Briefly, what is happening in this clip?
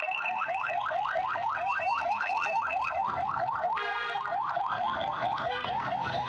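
Police vehicle siren on a fast yelp.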